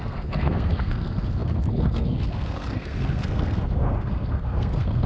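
Strong wind rumbling on an action camera's microphone at the water's surface, with sea water sloshing and splashing close by around a foil board in choppy water.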